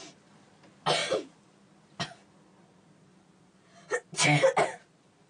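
A girl coughing in separate short bursts: a loud cough about a second in, a couple of fainter ones, and a loud double cough near the end.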